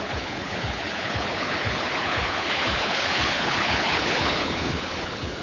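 Sea waves breaking and washing up on a sandy beach, one wash swelling about two and a half to three and a half seconds in, with wind buffeting the microphone.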